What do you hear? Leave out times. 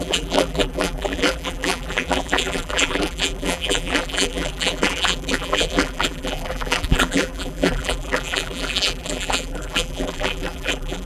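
Close-miked chewing of a Vietnamese rice-paper spring roll filled with shrimp, egg, chopped vegetables and meat.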